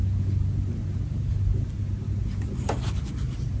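Soft rustling and brushing of a stack of pinked-edge cotton fabric squares as they are peeled apart by hand, with a few light scuffs about three seconds in, over a steady low hum.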